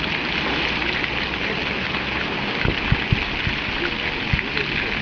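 Steady splashing of a pond's fountain jet falling back onto the water, with a few short low thumps about halfway through.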